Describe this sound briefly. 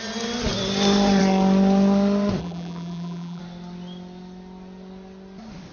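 Rally car engines at high revs.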